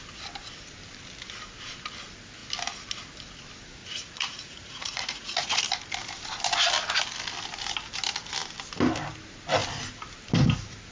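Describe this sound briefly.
Hands handling a camera tripod stand: scattered clicks, rattles and rubbing from its plastic pan head and leg joints.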